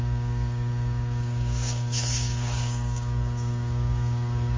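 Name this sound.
mains hum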